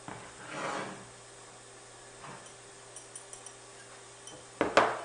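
Oat flour shaken from a small glass jar into a glass baking dish, a soft rustling pour about half a second in, then two sharp knocks of glass on glass close together near the end.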